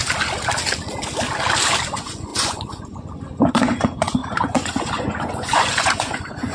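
Shallow water sloshing and splashing in irregular bursts as a polo, a bamboo basket trap, is worked in the water, with a louder splash about halfway through.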